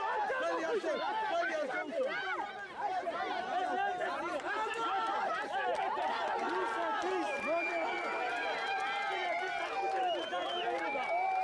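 A crowd of men shouting and yelling over one another in a scuffle, many voices at once and no single clear speaker.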